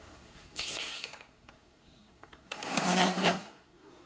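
Powered screwdriver driving screws into the plastic side panel of an Epson WorkForce inkjet printer: a short whir about a second in, a few small clicks, then a longer, louder whir around three seconds in.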